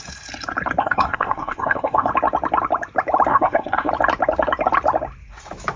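Blowing through a drinking straw into a tub of bubble-paint mixture: a rapid bubbling gurgle in two long runs, with a short break just past the middle.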